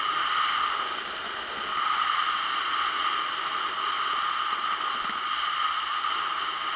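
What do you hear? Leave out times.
Steady wind noise rushing over the microphone of a camera mounted on a moving motorcycle.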